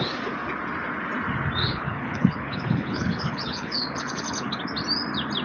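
Small birds chirping, with a quick run of high notes in the second half, over a faint steady background hiss.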